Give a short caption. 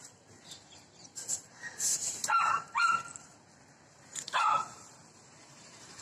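A long stick broom sweeping over concrete in scattered swishes, with a few short dog barks.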